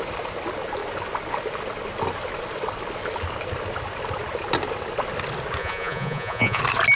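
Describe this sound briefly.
Liquid being poured.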